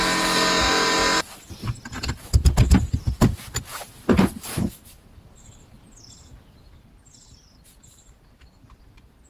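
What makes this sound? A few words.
chainsaw handling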